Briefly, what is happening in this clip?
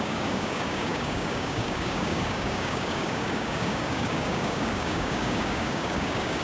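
River whitewater rapids rushing steadily and loudly, heard close up from a kayak at water level, with waves splashing against the boat.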